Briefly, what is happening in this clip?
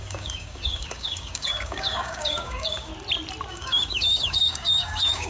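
A group of ducklings peeping.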